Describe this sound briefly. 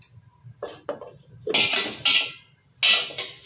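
Metal spatula scraping around an iron wok in short strokes, spreading the cooking oil as the wok heats. A steady low hum runs beneath.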